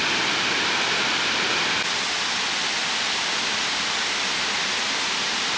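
Waterfalls cascading into a lake: a steady, even rush of falling water.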